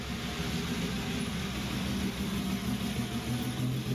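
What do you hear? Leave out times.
Ferrari 250 GTO's V12 engine running at low speed as the car pulls away and drives off, the revs rising and falling.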